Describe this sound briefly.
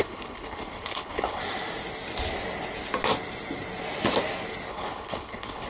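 Sharp plastic clicks and light taps from a glue syringe and card being handled on a tabletop, with soft handling noise in between.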